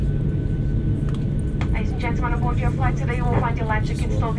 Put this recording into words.
Before the flight in a plane (english company low cost) to go to London.